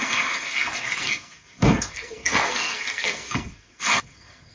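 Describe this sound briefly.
Hands working bread dough on a wooden table: irregular stretches of rubbing and squelching as dough is kneaded, divided and shaped into rounds, with a few sharp thuds as pieces are slapped down.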